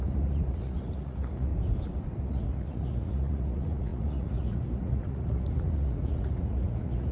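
Outdoor ambience recorded on the move: a steady low rumble with faint, scattered short high chirps.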